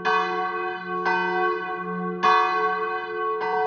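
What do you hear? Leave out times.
A single large church bell, the tenor of a four-bell Colbacchini peal tuned in G-flat, swinging full circle in 'distesa' ringing.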